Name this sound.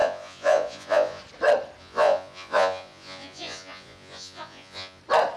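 dog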